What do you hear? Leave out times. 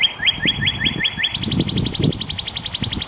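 Northern cardinal singing: a few separate whistles that slide down in pitch.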